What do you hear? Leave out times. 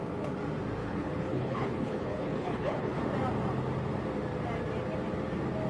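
Inside an articulated New Flyer Xcelsior XN60 natural-gas bus under way: engine and drivetrain running, with a whine that slowly rises and falls as the bus changes speed, over road noise.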